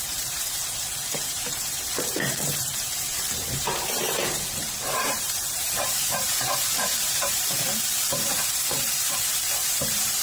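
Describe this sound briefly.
Barberries sizzling as they fry in melted butter in a nonstick frying pan.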